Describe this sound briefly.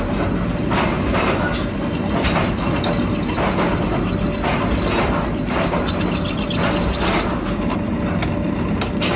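Nut-tapping machine running, its vertical spindle driving a tap to cut threads into steel hex nuts held in a jig: a steady hum with a constant tone.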